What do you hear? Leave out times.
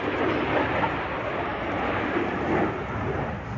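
Aircraft flying past.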